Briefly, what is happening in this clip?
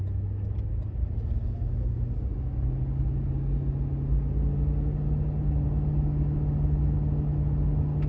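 A Ford Crown Victoria's 4.6-litre V8, heard from inside the cabin, pulls away from a stop.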